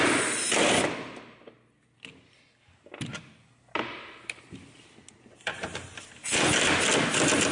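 Impact wrench with a 16 mm socket hammering loose the strut top-mount nuts: a rattling burst at the start, then a longer burst near the end, with a couple of light clicks of socket and nut in between.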